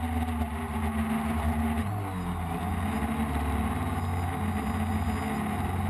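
F450 quadcopter's four electric motors and propellers buzzing loudly in flight. The pitch shifts about two seconds in and again briefly near the end as the motor speeds change.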